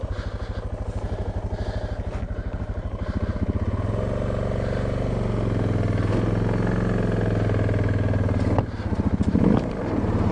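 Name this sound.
motorcycle engine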